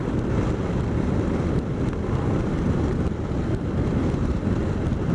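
Motorcycle riding along at road speed: a steady rush of wind on the microphone over the engine and road noise.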